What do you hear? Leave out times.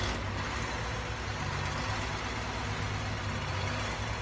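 Warner Swasey 45-ton truck crane's engine running steadily as the crane drives slowly, with a few short clicks over the drone.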